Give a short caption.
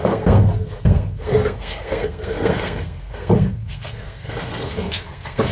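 Irregular knocks and thuds of objects being handled, with scraping or rubbing noise between them.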